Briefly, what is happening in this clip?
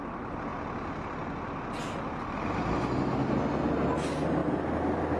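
Van Hool A330 hydrogen fuel-cell bus moving off and passing close by, with a low electric drive hum instead of a diesel engine note.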